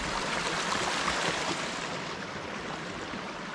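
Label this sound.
stream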